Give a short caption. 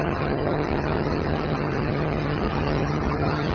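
Floodwater rushing as a steady, loud torrent.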